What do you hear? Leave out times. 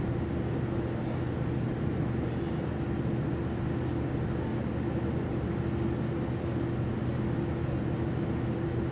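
Cabin noise inside a Boeing 787-9 descending toward landing: the steady drone of its Rolls-Royce Trent 1000 engines and the rush of airflow past the fuselage, with a constant low hum and a steady mid-pitched tone running through it.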